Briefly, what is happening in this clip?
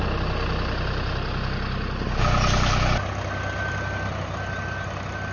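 Heavy vehicle engine running steadily, its sound changing abruptly a few times.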